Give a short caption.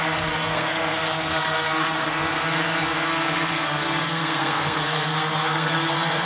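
A Tarot 680 Pro hexacopter's six electric motors and propellers spooling up for takeoff.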